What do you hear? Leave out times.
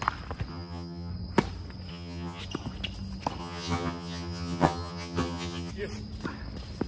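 Tennis rallies on a hard court: sharp racquet-on-ball hits and ball bounces coming in irregular runs, with footsteps and a few brief, faint voices.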